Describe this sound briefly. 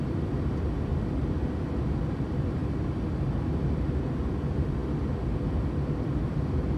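Airbus A320 airliner's steady drone of engines and rushing air, strongest in the low range, with a faint steady hum above it.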